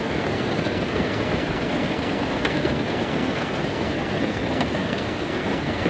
Night recording of rain, inside a van at campsite nearby Mount Cook.
ZoomH4 in stereo.
Canterbury, New Zealand / Aotearoa, 2 June 2021, 23:41